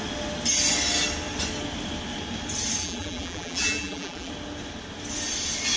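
LHB passenger coaches of an express train rolling past close by at speed, a steady wheel-on-rail rumble. Four short bursts of high-pitched wheel noise come at irregular gaps of one to two seconds as the bogies go by.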